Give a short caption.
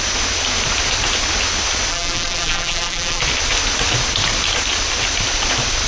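Typing on a computer keyboard.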